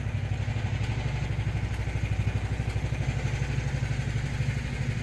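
A mini excavator's 13.5-horsepower Briggs & Stratton engine idling steadily, with an even, rapid pulse.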